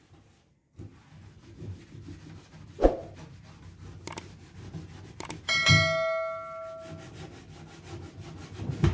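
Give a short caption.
Green scouring pad scrubbing the plastic top of a Whirlpool twin-tub washing machine.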